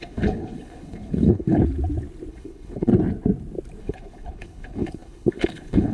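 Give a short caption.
Muffled underwater sound picked up by a GoPro in its waterproof housing: irregular low rumbles of water moving against the housing as the diver swims, with scattered short clicks.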